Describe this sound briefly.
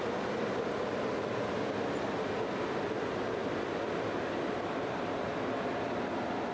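PKP EP09 electric locomotive running light along the platform track.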